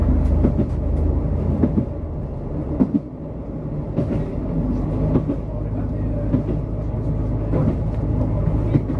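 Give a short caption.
X 2100 diesel railcar running, heard from inside the driver's cab.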